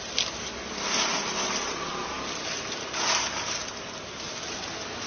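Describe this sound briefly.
A clear plastic bag crinkling and crisp fried onion vadagam rings rustling as they are scooped by hand into the bag, in several short bursts with a few sharp clicks, over a steady background hum.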